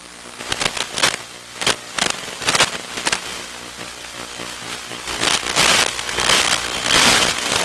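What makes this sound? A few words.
radio static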